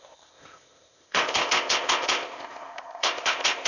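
Rapid-fire 9mm pistol shots from a SIG P320 X5 Legion: a quick string of about seven shots starting about one and a half seconds in, a short pause, then a second string of about six shots near the end.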